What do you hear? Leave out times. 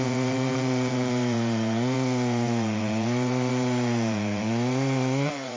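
McCulloch Pro Mac 650 two-stroke chainsaw, its carburettor ungoverned, at full throttle cutting through a thick log. The engine note sags and recovers over and over as the chain loads up in the wood.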